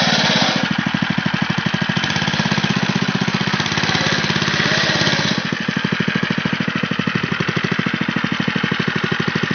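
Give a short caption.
Small single-cylinder engine of a Scout-7 Bosun rear-wheel-drive minibike running under load as the bike churns through deep mud, revving up and down.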